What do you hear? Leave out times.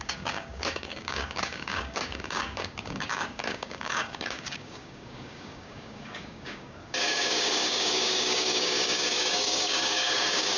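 Scratching and rubbing as a pencil marks the inside of a forged steel axe eye.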